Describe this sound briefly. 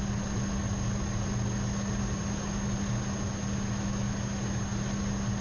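Steady low hum with a faint hiss, the recording's background noise; no other sound.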